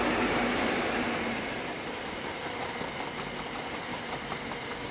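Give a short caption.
InterCity 125 (HST) passing at speed.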